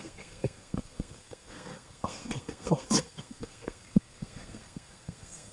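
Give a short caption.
Irregular soft thumps and rustling close to the microphone.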